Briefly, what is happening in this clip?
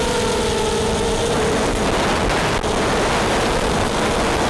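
Racing quadcopter's brushless motors and propellers whining loud and close, heard on board with heavy wind and propeller rush.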